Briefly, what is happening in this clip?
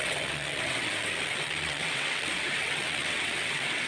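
Steady rushing of flowing water, with a faint low hum underneath.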